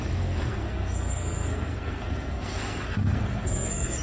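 Heavy-haulage truck engine running with a steady low rumble as an oversize convoy moves slowly, with short hisses of air and a single loud thump about three seconds in.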